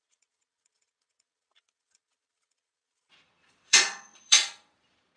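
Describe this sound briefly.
Light metallic clinks and taps of hand tools and brake parts, scattered and faint.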